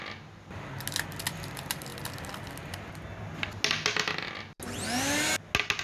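Plastic d20 die clattering and rolling across a hard, glossy stone tabletop: a fast run of small clicks and knocks, then, about four and a half seconds in, a short rising whirr as the die spins on the hard surface, followed by more quick clicks.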